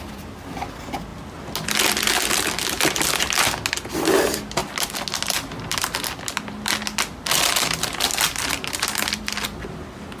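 A motherboard's packaging being unpacked: the cardboard box handled and opened, and the plastic anti-static bag and accessory packets crinkling and rustling in irregular bursts. It is quieter for the first couple of seconds and again near the end.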